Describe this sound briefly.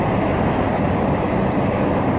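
Steady city road traffic: a continuous rush of cars, vans and trucks passing on a busy multi-lane road below.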